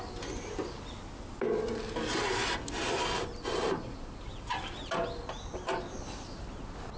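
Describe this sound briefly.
Scattered knocks and clinks of objects being handled.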